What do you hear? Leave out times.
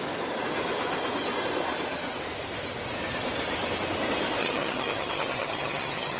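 Freight cars, mostly tank cars, rolling past close by: a continuous rumble and rattle of steel wheels over the rail joints.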